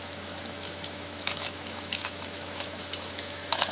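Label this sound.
packaging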